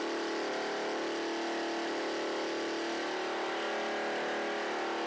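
Bajaj Pulsar 150 DTSI single-cylinder four-stroke motorcycle engine running steadily on a test stand, during a test of a biogas and petrol fuel blend; its pitch shifts slightly about halfway through.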